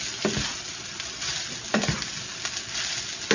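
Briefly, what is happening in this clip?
Rice stir-frying and sizzling in a nonstick sauté pan, with a steady hiss.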